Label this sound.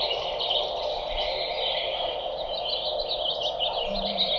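birds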